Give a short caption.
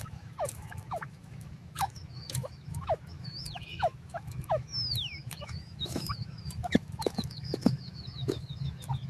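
Grey partridge foraging close up.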